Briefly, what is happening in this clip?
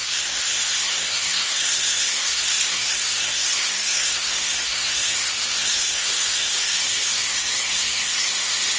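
Steady hiss of a grinding wheel cutting a grooved rubber roller on a CNC profile grinder.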